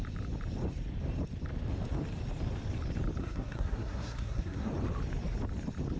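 Mountain bike riding fast down a dirt trail, heard from a camera on the rider: a heavy, steady rumble of wind on the microphone and tyres on dirt, with scattered clicks and clatters from the bike over the bumps.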